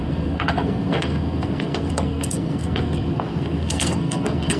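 Small clicks and taps of round 3-pin cable plugs being fitted into their sockets on the panel of a beauty machine, a few scattered through and more near the end, over a faint steady low hum.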